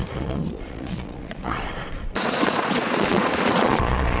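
Mountain bike rattling and clattering over a rough trail on a fast descent, with a loud rush of noise for about a second and a half midway. Near the end comes a loud drawn-out squeal that rises and then falls in pitch.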